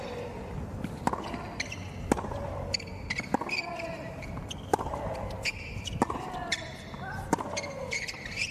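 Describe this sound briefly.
A long tennis rally on a hard court.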